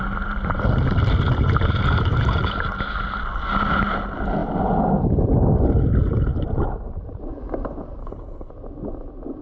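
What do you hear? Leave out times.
Underwater sound of a snorkeler swimming: muffled rushing and gurgling of water around the camera.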